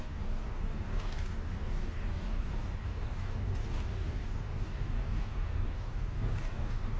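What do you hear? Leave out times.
Steady low drone of a city bus's engine and road noise, heard from inside the passenger cabin, with a few short clicks or rattles along the way.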